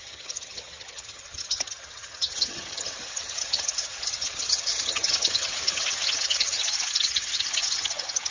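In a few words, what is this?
frying oil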